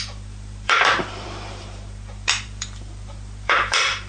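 Metal blocks and aluminium pieces being lifted and set down on a hot plate, knocking and clinking against each other: about seven sharp clanks, a quick cluster about half a second in and a pair near the end.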